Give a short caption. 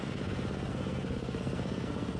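Single-cylinder diesel engine of a Cambodian two-wheel walking tractor (koyun) running steadily under load as it pulls a trailer along a rutted dirt track, with a fast knocking beat and an occasional clatter from the rig.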